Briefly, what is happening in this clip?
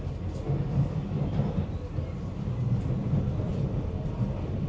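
Inside a Kawasaki-CRRC Sifang C151A metro carriage running between stations: a steady, loud low rumble of the moving train.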